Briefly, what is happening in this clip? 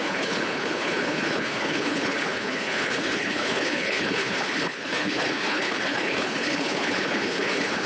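CSX freight train rolling past, its freight cars' steel wheels clattering over the rail joints with a steady rumble.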